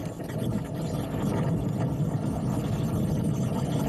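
Wind buffeting the microphone: a rough, low rumble that grows louder over the first second or two.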